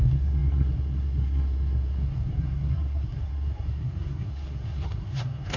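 A steady low background hum that eases a little after the middle. In the last second come a few faint rustles and clicks of tarot cards being handled.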